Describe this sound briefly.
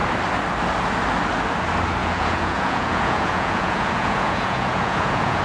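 Steady airport background noise from taxiing jetliners and road vehicles.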